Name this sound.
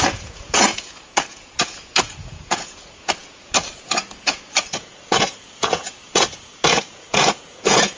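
wood chopping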